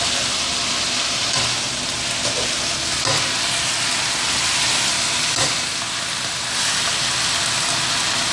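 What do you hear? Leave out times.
Leafy greens stir-frying in a wok: a steady sizzle.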